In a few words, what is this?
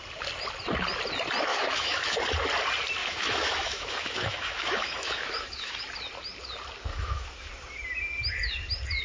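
swimming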